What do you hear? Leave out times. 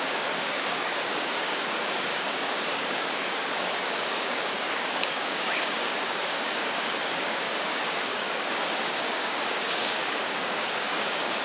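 Steady rushing of running water, an even wash of noise that does not change, with a few faint clicks.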